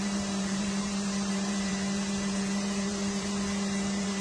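Electric stand mixer running at a constant speed, its wire whisk beating cream cheese in a glass bowl: a steady motor hum of unchanging pitch with an even whirring hiss.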